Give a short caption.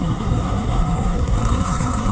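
Harley-Davidson Fat Bob 114's V-twin engine running at road speed with wind noise.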